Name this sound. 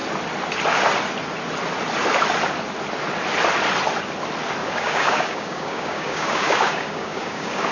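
waves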